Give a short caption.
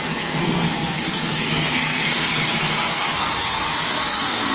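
Battery-powered toy train running on plastic track.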